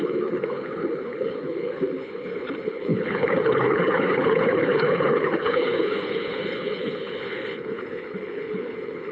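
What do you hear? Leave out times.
Scuba diver breathing through a regulator underwater.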